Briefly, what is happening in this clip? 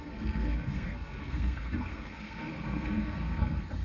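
Low, uneven rumble of wind and water around a small open boat.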